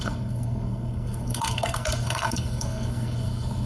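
Metal ladle scraping and clicking against an aluminium saucepan while thick cornmeal porridge is stirred, with a short run of sharp clicks about one and a half to two and a half seconds in. A steady low hum runs underneath.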